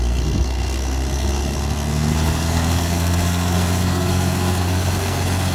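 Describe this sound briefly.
Crawler bulldozer's diesel engine running hard while it works the earth, with a thin steady high squeal from the running gear.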